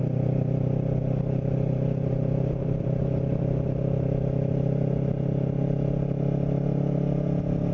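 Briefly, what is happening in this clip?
Kawasaki Ninja 650R's parallel-twin engine running at a steady cruise, its pitch shifting only slightly.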